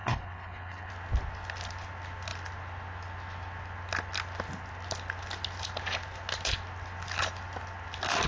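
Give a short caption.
A trading-card pack's foil wrapper being torn open and crinkled in the hands, with scattered sharp crackles and clicks.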